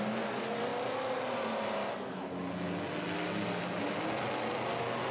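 Several demolition derby cars' engines revving together, their pitches rising and falling over one another, as the cars drive and push at each other.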